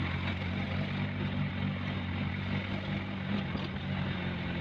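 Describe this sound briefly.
Vehicle engine running steadily as the vehicle drives, heard from inside the cab: a constant low hum under road noise.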